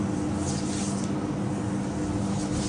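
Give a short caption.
Hands stroking firmly over the bare skin of a back.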